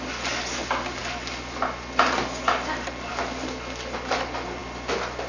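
Rubber party balloons being batted by hand, giving scattered light taps and rubs as they knock together and against the chandelier, over a low steady hum.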